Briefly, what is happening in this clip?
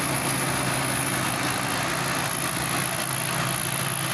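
Rice combine harvester running steadily as it cuts and threshes rice: a steady engine drone with a thin high whine above it.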